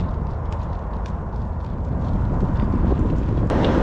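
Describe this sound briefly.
Steady low rumble of wind and road noise beside a highway as a loaded touring bicycle rides past, with a few faint clicks.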